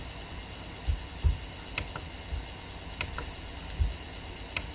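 Computer mouse clicking, a handful of light clicks coming singly and in quick pairs, with a few soft low thumps between them.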